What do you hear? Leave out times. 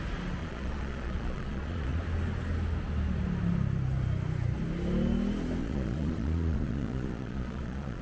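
Road traffic on a city street: a steady low rumble of passing vehicles.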